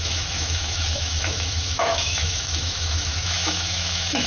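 Sliced onions sizzling in hot oil in a steel kadhai as a spatula stirs them, with a sharp knock of the spatula against the pan about two seconds in and another near the end. The onions are being fried until they soften and turn translucent.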